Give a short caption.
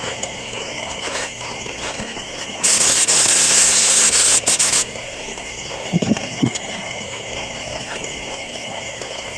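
Air spray gun spraying finish onto a wooden chair: loud bursts of hissing air.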